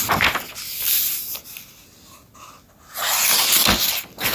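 Clothing rustling and footsteps of a person moving up to a whiteboard, with two sharp taps in the last second.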